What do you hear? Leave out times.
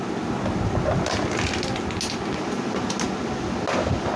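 Hard plastic parts of a baby rocking chair clicking and knocking as they are handled and fitted together.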